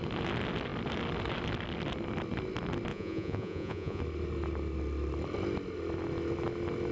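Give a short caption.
Motorcycle engine running at a steady cruise, its pitch drifting slowly up and down, under heavy wind rush on the microphone.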